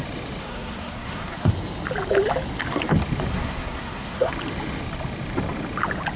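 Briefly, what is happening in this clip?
Kayak paddle strokes: the blades dip and splash irregularly in calm creek water, with dripping and a few sharp knocks.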